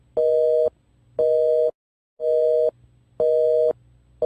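Telephone busy signal: a two-tone beep repeating about once a second, five beeps. It is the sign that the line is dead after the other end has hung up.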